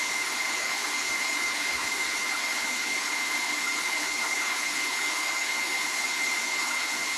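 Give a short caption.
Hairdryer blowing steadily with a thin whine, heating a fire alarm heat detector.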